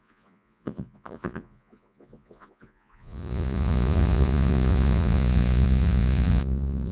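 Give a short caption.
A few knocks on the boat and dock.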